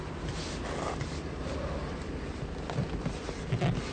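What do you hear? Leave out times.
Handling noise.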